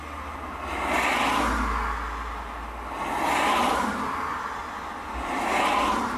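Cars passing one after another on the road beside a stopped car, heard from inside the cabin: three whooshes that swell and fade, about two seconds apart, over a low rumble.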